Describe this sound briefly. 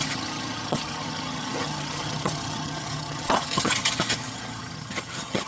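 An axe splitting firewood on a chopping block.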